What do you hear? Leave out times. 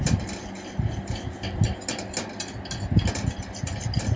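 Wire whisk clicking and scraping against a stainless steel saucepan as a milk-and-cornstarch cream is whisked on the heat while it thickens.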